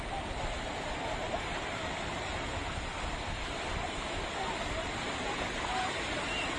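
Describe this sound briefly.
Shallow sea surf washing steadily over sand, a continuous rushing wash of water, with indistinct voices in the background.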